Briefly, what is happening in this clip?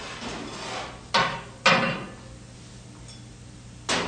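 Metal clunks and rattles as the drive pulley is worked off the inner basket shaft of a front-load washer.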